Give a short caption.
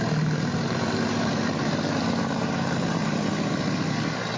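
Engines of off-road vehicles, a UAZ on big mud tyres and a GAZ-66 truck, running under load in deep mud.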